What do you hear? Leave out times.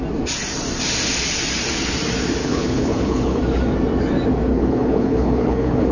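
Athens Metro Line 1 train running, a steady low rumble that grows slightly louder.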